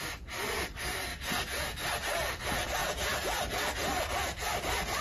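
Cricut Mini Press rubbed back and forth under firm pressure over kraft paper while heat-pressing a neck-tag transfer, making a faint, rhythmic scraping of paper with small squeaks.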